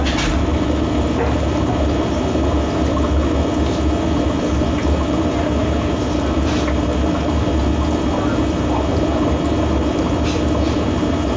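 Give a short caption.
Aquarium filter running: steady bubbling, trickling water over a low hum.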